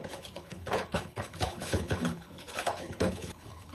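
Cardboard boxes being handled: a flat box blank folded and small boxes packed into a larger carton, with irregular knocks, taps and scuffs of cardboard.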